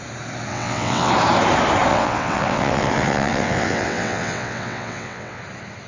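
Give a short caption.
A tractor-trailer passing by on the highway.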